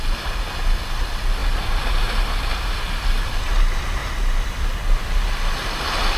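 Small sea waves washing and breaking among shore rocks, swelling a little near the end, with a low rumble of wind on the microphone.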